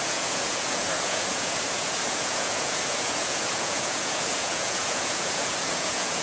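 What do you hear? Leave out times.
Steady rushing of fast-flowing river water over rocks, an even hiss that does not let up.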